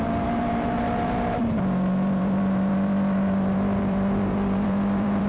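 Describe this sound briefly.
Elva MkIV's Coventry Climax FWA four-cylinder engine at racing speed, heard loud from the cockpit, its note climbing steadily with speed.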